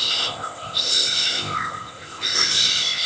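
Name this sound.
cat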